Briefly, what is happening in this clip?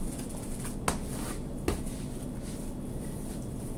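Hands mixing and kneading pizza dough in a stainless-steel bowl: soft rustling and squishing, with a few sharp knocks.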